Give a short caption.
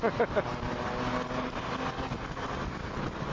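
A nearby car's engine and exhaust revving up.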